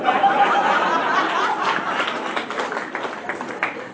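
A comedy-club audience laughing and clapping in response to a punchline. The laughter is strongest at first, and the scattered claps thin out and fade near the end.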